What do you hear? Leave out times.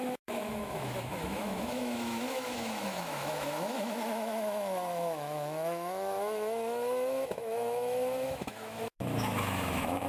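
Rally car engines revving hard through tight corners, the pitch repeatedly climbing and dropping as the drivers accelerate, lift and change gear. Three brief silences split it into separate passes.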